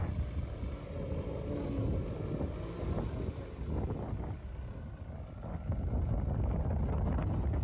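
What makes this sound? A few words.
backhoe loader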